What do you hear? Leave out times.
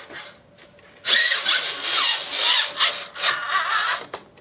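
RC truck driving across a carpeted floor.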